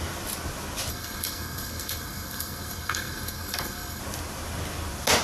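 Oreo cookies being crushed by hand on a plastic cutting board: faint, scattered little cracks and clicks, with one sharp snap near the end.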